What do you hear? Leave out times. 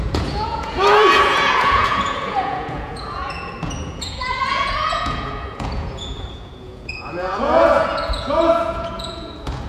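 A handball bouncing on the sports-hall floor, with shouting voices and short high squeaks scattered through the play, all echoing in a large hall.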